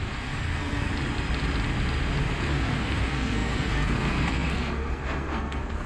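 Plastic tarpaulin rustling and crinkling as it is pulled and smoothed over a truck body's tarp hoops. It swells for a few seconds and then eases off, with a low rumble underneath.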